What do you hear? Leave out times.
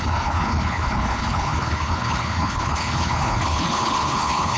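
Amtrak Amfleet passenger coaches rolling past on the rails with a steady wheel-and-rail rumble.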